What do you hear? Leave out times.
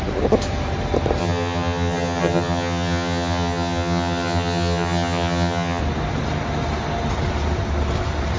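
City bus running, heard from inside the passenger cabin.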